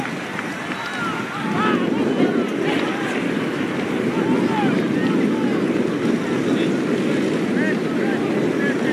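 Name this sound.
wind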